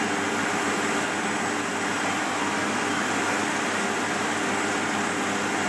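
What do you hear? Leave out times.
Asphalt paver's diesel engine running steadily at a constant speed, heard from on board the machine.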